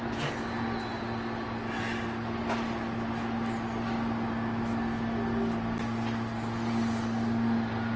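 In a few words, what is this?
mechanical hum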